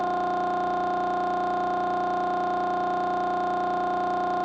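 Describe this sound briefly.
A single continuous tone, held at one pitch and one loudness throughout, with several overtones above it.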